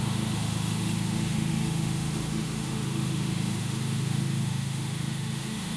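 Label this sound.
lawn mower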